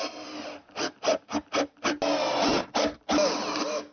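Bosch cordless drill-driver running in a string of short spurts and a few longer runs, driving wood screws through a cyclone separator's flange.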